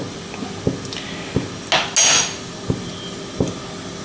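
A metal spoon clinking against a frying pan of hot oil, with one brief sharp clatter about two seconds in. Under it, a faint steady hum and soft regular ticks about every three-quarters of a second.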